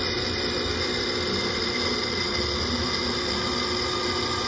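Mercury 40 hp outboard motor running steadily at idle with its lower unit churning the water, while its cooling-water intake is in question for not drawing water.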